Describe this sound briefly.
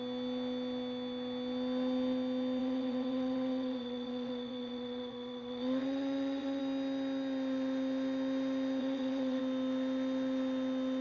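Electric motor and pusher propeller of a Bix3 model plane, heard from on board: a steady whine with many overtones.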